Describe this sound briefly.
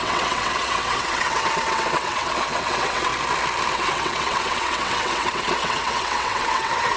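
Electric drill with a mixing paddle running steadily, stirring a green flour mixture in a plastic bucket; its motor gives a steady whine that dips slightly in pitch now and then.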